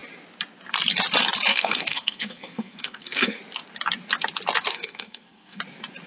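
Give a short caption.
Plastic shrink-wrap being picked at and pulled off a CD case by hand.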